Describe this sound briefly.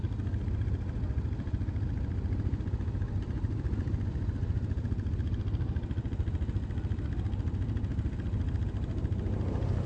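ATV engine running steadily while being ridden along a dirt trail, with wind rumbling heavily on the microphone.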